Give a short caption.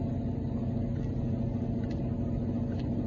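Steady in-cabin drone of a car's engine and tyres on a rain-soaked road in heavy rain, the windshield wipers running.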